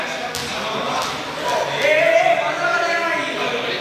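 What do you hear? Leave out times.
Indistinct voices of several people echoing in a large sports hall, with a few short light knocks from balls.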